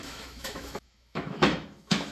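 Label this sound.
objects on table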